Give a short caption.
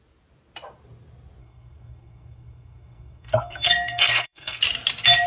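A measuring spoon clinking against a glass mixing bowl and a small ceramic dish while spices are measured out.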